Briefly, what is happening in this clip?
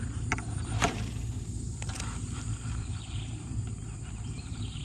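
Outdoor insect and bird ambience: a steady high insect drone.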